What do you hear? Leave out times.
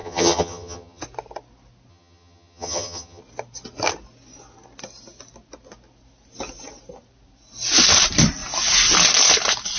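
Hands handling a cardboard Funko Pop box and its packaging just off the table.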